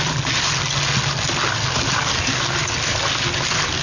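Plastic-gloved hand mixing flour-coated shrimp in a stainless steel bowl: crinkling plastic and wet squelching clicks, over a low steady hum.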